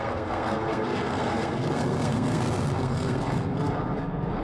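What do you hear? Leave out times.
Su-30SM fighter jet flying overhead.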